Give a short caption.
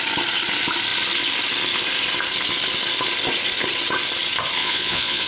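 Whole chicken sizzling in hot oil as it browns in the stainless inner pot of an electric pressure cooker: a steady, loud frying hiss. A few light metal clicks come from a fork against the pot as the bird is turned and lifted out.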